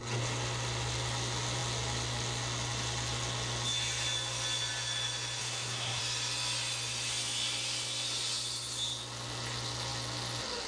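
Table saw switched on and running, with a tenon cheek cut by pushing the piece through the blade in a tenoning jig; a higher whine rides over the motor from about four to nine seconds in. The saw is switched off near the end and the blade starts to wind down in falling pitch.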